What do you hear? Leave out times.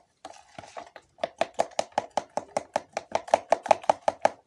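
Pancake batter being mixed and squeezed by hand in a plastic bowl.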